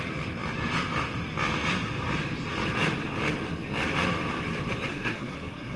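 A field of race ATV engines running together at the start line, heard as a steady blended engine noise.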